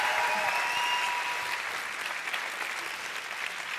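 Studio audience applauding, the clapping gradually dying away.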